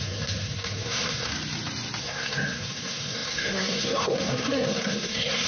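Noodles and shredded cabbage sizzling in a hot wok, stir-fried for chow mein, with sharp metal clinks of the utensil against the wok; the sizzle grows louder near the end.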